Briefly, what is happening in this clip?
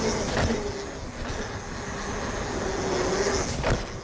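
Mountain bike rolling fast down a concrete path: a steady rush of tyre and wind noise with a wavering hum, broken by a few sharp knocks as the bike hits bumps and joints in the concrete.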